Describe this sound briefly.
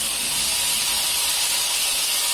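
Homemade dish-washing machine running: a steady hiss throughout.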